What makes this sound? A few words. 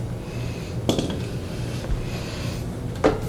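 ratchet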